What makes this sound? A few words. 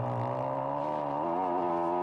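dirt bike engine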